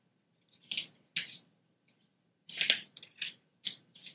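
Thin Bible pages being leafed through by hand, a series of brief, faint paper rustles and swishes.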